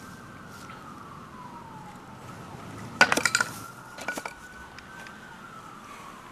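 Police siren wailing in a slow fall and rise of pitch. A clatter of sharp knocks comes about two and a half seconds in and a lighter one a second later.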